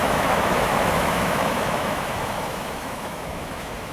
南興村, Dawu Township - Sound of the waves
Sound of the waves, The weather is very hot
Zoom H2n MS +XY